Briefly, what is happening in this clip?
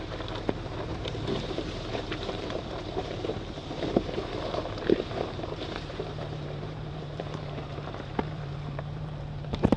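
Off-road vehicle's engine running steadily at low speed as it crawls a rough dirt trail, with scattered knocks and rattles from the vehicle jolting over the bumps.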